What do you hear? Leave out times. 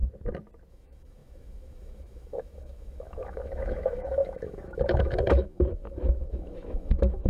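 Muffled underwater sound through a waterproof camera housing: water moving and bubbling over a steady low rumble, with scattered sharp knocks and clicks.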